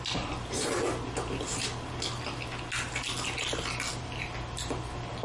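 A person eating a saucy seafood boil: faint mouth smacks and small clicks, scattered at irregular intervals.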